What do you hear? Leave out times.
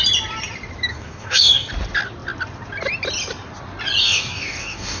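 Rainbow lorikeets squabbling: about five bursts of shrill screeching chatter.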